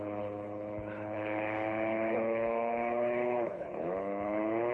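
The 120cc gasoline engine of a giant-scale Laser aerobatic radio-controlled plane running in flight, a steady buzzing drone. It cuts in suddenly at the start, then dips sharply in pitch a little before four seconds in and climbs back up.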